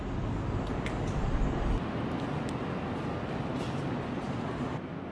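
Steady, distant city traffic hum, with a heavier low rumble during the first two seconds and a few faint clicks.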